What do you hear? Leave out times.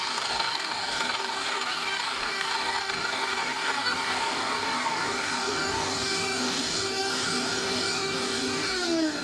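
Erbauer mitre saw, its gearbox just repaired, starting up and running with a steady high whine while the blade is brought down through a block of hardwood.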